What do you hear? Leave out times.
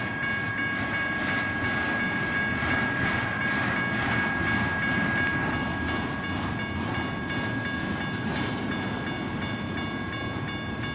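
Two General Signals Type 1 mechanical crossing bells ringing steadily while a BNSF doublestack intermodal freight train rumbles past, with a few short sharp clanks from the moving cars.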